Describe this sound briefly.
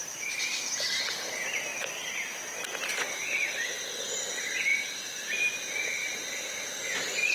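Rainforest dawn chorus: a steady high insect drone on two pitches, with birds chirping and warbling on and off, and a few short clicks.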